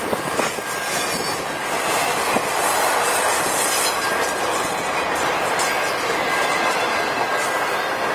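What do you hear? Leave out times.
Union Pacific intermodal freight train rolling past, its cars carrying truck trailers: a steady rumble of steel wheels on rail with scattered clicks.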